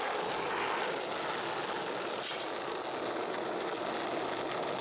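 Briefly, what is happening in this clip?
BMX bike on asphalt and a concrete curb: tyres rolling and metal scraping in a steady, loud noise. The sound changes abruptly several times where the clips are cut together.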